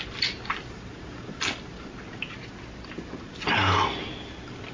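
Wet mouth sounds of a man sucking on a freeze pop in a plastic sleeve: a few short lip smacks and sucks, then one louder slurping breath just under four seconds in.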